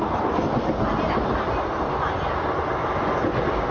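Steady rumble and rattle of a moving passenger train, heard from inside the coach.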